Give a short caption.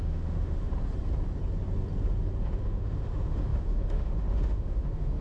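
Car engine and road rumble heard from inside the cabin while driving slowly over a dusty, partly unpaved road.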